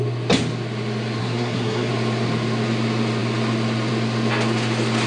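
A steady low electrical hum of a running appliance motor, with a few sharp clicks and knocks, the loudest about half a second in, as hands work at the stove's metal gas fitting.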